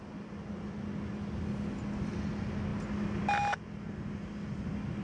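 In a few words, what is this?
train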